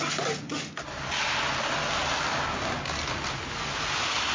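A plastic scoop rattling and scraping through pellet cat litter in a plastic tray, then, about a second in, a steady rushing hiss of litter pellets pouring from a bag into a tray, swelling twice before it stops.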